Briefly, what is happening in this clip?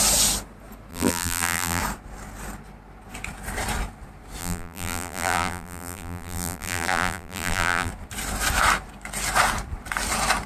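Hand crunching and squeezing crushed naphthalene mothball granules in a plastic tub: a gritty crackle in repeated short bursts, a few of them louder.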